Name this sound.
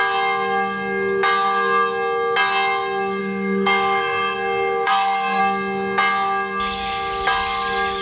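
bell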